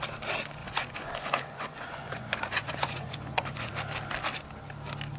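Flat pry bar scraping and prying under asphalt roof shingles to work out roofing nails, making irregular sharp clicks and scrapes as the shingles crackle. A steady low hum runs underneath.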